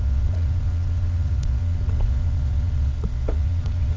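Steady low electrical hum, with a few faint clicks and a soft low thump about three seconds in.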